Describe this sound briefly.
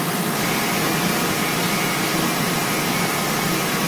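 Willemin Macodel W408B five-axis mill cutting stainless steel under flood coolant. A steady, even hiss of coolant spray and cutting over the running spindle, with no change through the cut.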